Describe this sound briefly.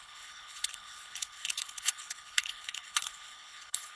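Ratchet pawl clicking in short strokes as the ratchet drives a forcing sleeve that presses a timing-chain sprocket onto a Cadillac 472 V8's crankshaft.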